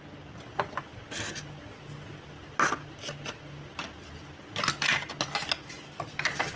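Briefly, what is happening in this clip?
Hard plastic toy cookware, utensils and play fruit clicking and clattering as they are picked up and set down on a tabletop, in scattered sharp knocks.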